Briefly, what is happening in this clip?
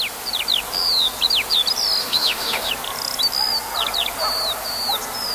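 Small birds chirping.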